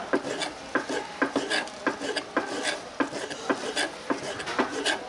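A knife chopping sundae and offal on a cutting board: a run of sharp knocks, about two a second, each with a short ring.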